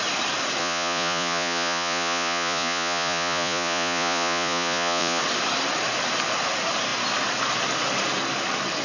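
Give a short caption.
Water spilling steadily over a low stone weir into a shallow stream, an even rushing sound with no breaks.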